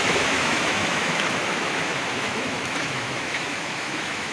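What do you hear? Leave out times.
Shallow canyon stream rushing over rocks, a dense steady hiss of water.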